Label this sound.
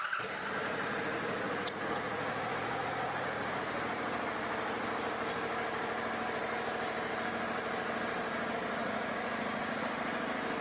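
motorcycle engine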